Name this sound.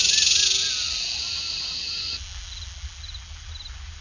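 insects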